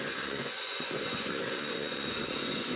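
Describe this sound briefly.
Electric hand mixer running steadily, its twin beaters whipping egg whites in a stainless steel bowl toward stiff peaks, with a steady high motor whine.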